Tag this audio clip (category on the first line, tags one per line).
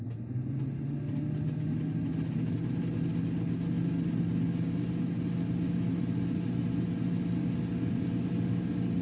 Sound effects > Objects / House appliances
air-fryer
beep
Phone-recording
press
run
start
stop